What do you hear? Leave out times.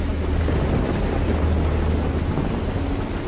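Thunderstorm ambience: steady heavy rain with low rolling thunder that swells several times.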